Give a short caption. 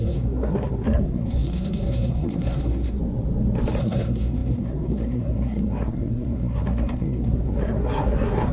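Cardinham Killigrew shavette blade scraping through lathered stubble in many short strokes, over a steady low hum.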